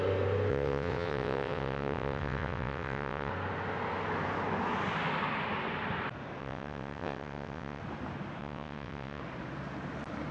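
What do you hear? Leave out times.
Supercar and road traffic engines.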